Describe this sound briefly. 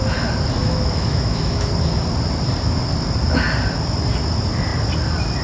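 Steady high-pitched insect drone, one unbroken buzzing tone, over a low steady hum.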